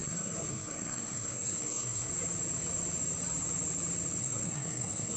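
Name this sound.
ambient drone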